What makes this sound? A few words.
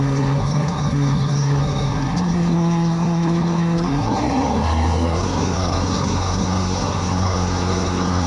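outboard motor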